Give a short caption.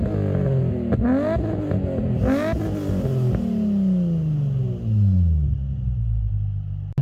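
Nissan 350Z's 3.5-litre V6 through a Circuit Werks single-exit exhaust, idling and being revved.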